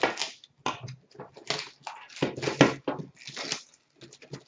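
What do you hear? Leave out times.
Plastic shrink wrap crinkling and tearing as it is stripped off a sealed box of hockey cards, in quick irregular crackles and rustles.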